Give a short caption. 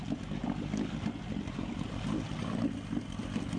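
1972 Johnson 9.5 hp two-cylinder two-stroke outboard running steadily in a test barrel, its propeller churning the water. The motor now runs continuously, but its low-speed idle is still not set right.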